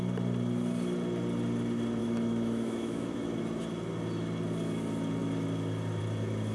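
Steady low machine hum, an even drone with a few overtones above it and no clear change in pitch.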